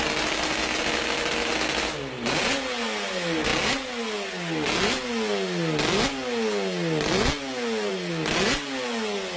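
Suzuki RG500 square-four two-stroke engine running steadily, then blipped sharply about seven times, roughly once a second, each rev snapping up and falling straight back down.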